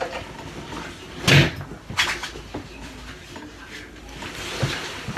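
Handling noise as things are moved about: one sharp knock about one and a half seconds in, a lighter one soon after, and faint rustling.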